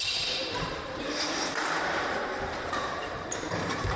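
Badminton rackets striking a shuttlecock in a rally, sharp cracks that echo in a large sports hall: a loud one at the start and another just under two seconds in. Players' footfalls thud on the court near the end.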